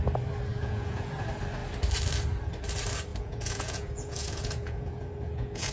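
Stick welder arc crackling and hissing in about four short bursts as the rod is struck on a galvanized steel box-section frame, starting about one and a half seconds in, over a steady hum.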